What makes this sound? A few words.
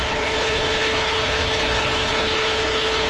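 car engine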